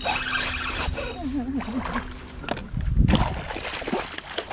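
A spinning reel being cranked, then a hooked snook thrashing and splashing at the surface right beside the boat, with a heavy splash about three seconds in.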